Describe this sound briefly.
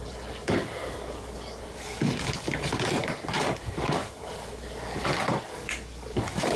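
Makeup products and their packaging being rummaged through in a cardboard box: a few scattered knocks and clicks.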